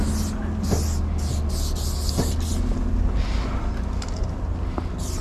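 Aerosol spray paint can hissing in several short bursts as paint is sprayed onto the metal side of a train car, over a steady low rumble.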